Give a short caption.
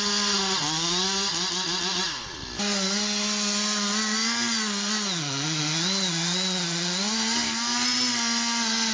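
Two-stroke chainsaw running at full throttle, sawing into a thick tree trunk. Its pitch dips and wavers as the chain bites, and the engine falls back and revs up again a few times.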